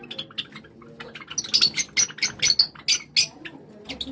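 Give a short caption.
A flock of Java sparrows chirping.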